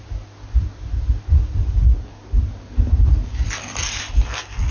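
Handling noise from a leather crossbody bag: irregular low thumps as it is moved on a table, then about three and a half seconds in a short burst of rattling as it is turned over and its metal chain strap clinks.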